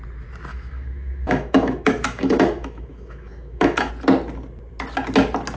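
Hard plastic clicking and tapping from an eyeshadow palette's plastic case and a clear acrylic makeup organizer being handled. It comes in three bursts of several quick taps each, starting one and a half seconds in.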